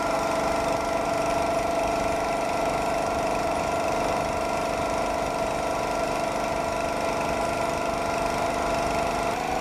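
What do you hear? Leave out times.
Small gasoline engine of a homemade motorized rail cart running steadily under way, with a strong steady tone.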